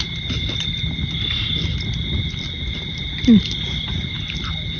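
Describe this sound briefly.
Campfire burning: a steady low rumble with faint scattered crackles.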